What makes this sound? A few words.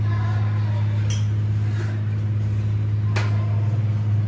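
engine stand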